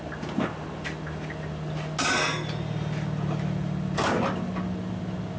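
Glass pie pan and microwave door being handled: a light click, then two loud short clattering knocks about two seconds apart, over a low steady hum.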